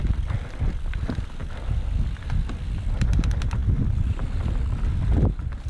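Mountain bike riding fast down a dirt forest trail, heard from a helmet camera: wind buffeting on the microphone and a low rumble of tyres on dirt, with sharp clicks and rattles from the bike over bumps, a cluster of them about three seconds in.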